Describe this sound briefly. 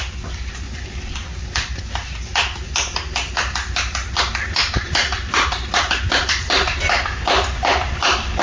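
Hands patting a ball of corn masa flat into a tortilla by hand.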